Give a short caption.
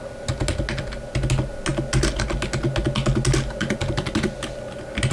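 Typing on a computer keyboard.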